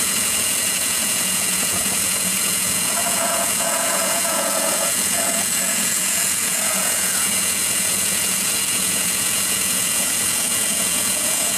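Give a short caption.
Bandsaw running steadily, with a louder, steady tone added while the blade cuts through a thick wooden board.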